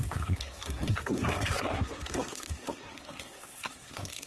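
Kayak paddle dipping in calm water: soft splashes and drips with small clicks, growing fainter after about three seconds.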